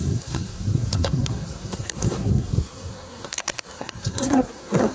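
Agitated honeybees buzzing close around the microphone, each buzz rising and falling in pitch as a bee flies past; they are defensive after being sucked up in a bee vacuum. Low handling rumble and a few sharp knocks come from the vacuum being carried.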